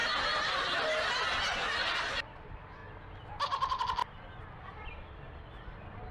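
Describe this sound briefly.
Laughter.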